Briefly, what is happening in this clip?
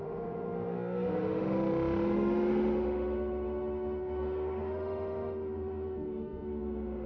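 Aprilia Tuono V4 Factory's V4 engine, breathing through an Arrow GP2 exhaust with the dB killer removed, pulling on the track.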